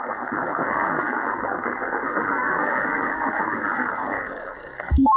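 Shortwave receiver hiss from the Malachite DSP SDR tuned to the 14 MHz band, a steady band noise limited by the narrow sideband filter. Near the end the hiss gives way to a loud whistle tone that jumps up in pitch, typical of tuning across a carrier.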